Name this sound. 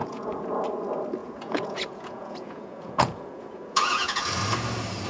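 van engine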